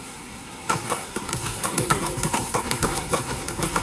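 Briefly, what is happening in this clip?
Speed bag being punched in a fast, steady rattle as it rebounds off a wooden board.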